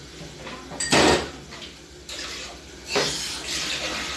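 A single sharp metal clank of cookware about a second in, then from about three seconds in a steady run of water, as from a tap filling a cup for the rice.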